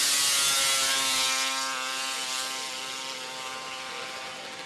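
Racing snowmobiles at full throttle climbing the hill: a high, steady engine drone with a hiss of track and snow spray over it, fading slowly as the sleds pull away.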